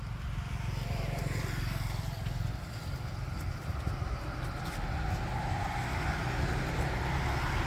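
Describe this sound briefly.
A road vehicle passing.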